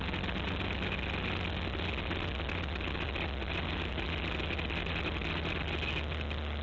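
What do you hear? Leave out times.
600cc micro sprint car's motorcycle engine running hard through the laps of a dirt-track race, heard from a camera mounted on the car as a loud, steady drone.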